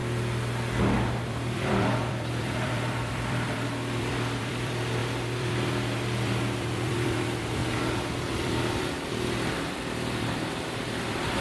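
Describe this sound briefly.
SWP series plastic crusher (granulator) running: a steady motor hum under a dense grinding noise.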